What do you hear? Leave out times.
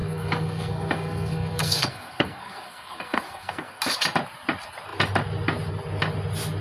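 A ladle stirring thick tamarind chutney in a pan, with scattered clicks and knocks as it hits the sides and bottom of the pan.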